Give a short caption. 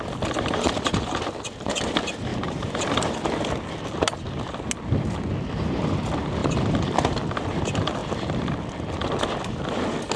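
Rocky Mountain Altitude PowerPlay e-mountain bike coasting fast downhill on a loose, dusty dirt trail with its chain broken. Steady tyre noise on the dirt, with frequent sharp clicks, rattles and knocks from the bike over bumps.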